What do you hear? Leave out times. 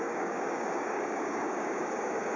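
Ship's engine room at sea: running engines and pumps making a loud, steady, unchanging roar, with a faint steady whine mixed in.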